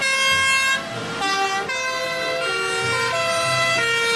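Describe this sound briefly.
Two-tone sirens of several fire engines sounding together, each jumping back and forth between a high and a low note, over the low rumble of the trucks' engines.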